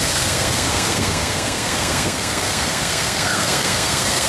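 Steady rushing roar of a huge waterfall heard at close range near its base, with churning water and wind buffeting the microphone.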